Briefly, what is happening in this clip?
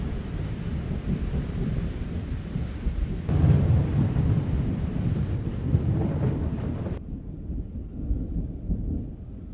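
Thunderstorm: rolling thunder rumbles under a steady hiss of rain.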